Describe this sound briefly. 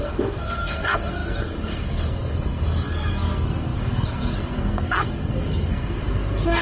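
Common hill mynas calling: scattered soft whistles and clicks.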